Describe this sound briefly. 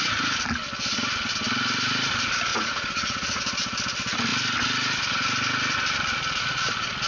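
KTM 400 EXC enduro motorcycle's four-stroke single-cylinder engine running under load on a rough trail, revs rising and falling with throttle, with occasional knocks from the bike over the rough ground.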